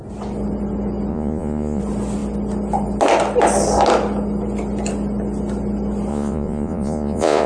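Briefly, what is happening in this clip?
Small toys being dropped into a clear plastic bin by a dog.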